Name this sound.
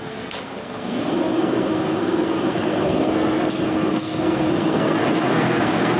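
metal pots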